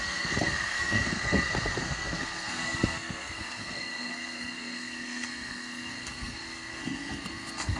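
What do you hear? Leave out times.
A motor runs steadily under the whole stretch, with a constant high whine and a lower hum, and irregular low thumps and rumbles over it.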